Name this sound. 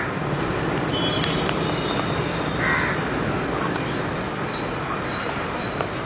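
bird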